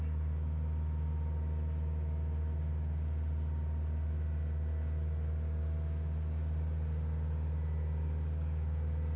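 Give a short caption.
Kioti DK40se tractor's diesel engine running at a steady speed while it moves a sawmill trailer.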